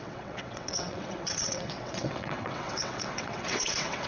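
Poker chips clicking against one another in scattered, irregular clacks as they are handled and stacked on the table.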